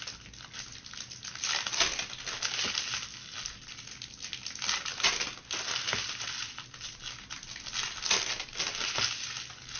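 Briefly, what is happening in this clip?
Foil trading-card pack wrappers crinkling and tearing as packs are opened by hand.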